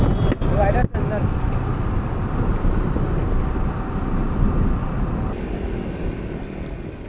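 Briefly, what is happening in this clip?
Motorcycle riding through city traffic.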